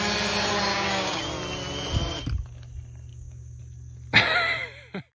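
DJI Mavic Pro quadcopter's propellers whining with a hiss as it hovers, the pitch dropping after about a second. Two thumps come about halfway, then the whine gives way to a quieter low hum. Near the end there is a short loud sound with a wavering pitch before everything cuts off.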